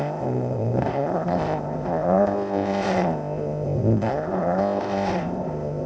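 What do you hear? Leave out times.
A Volvo 740's four-cylinder engine, breathing through a side-exit exhaust, idles steadily.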